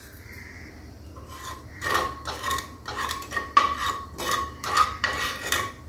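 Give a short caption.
A flat metal spatula scraping and stirring spice powders in oil across a non-stick frying pan.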